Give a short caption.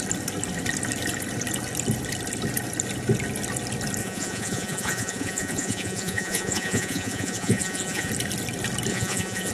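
Aquarium water bubbling and trickling steadily from the tank's aeration and filter, a dense patter of small bubble ticks over a faint steady hum.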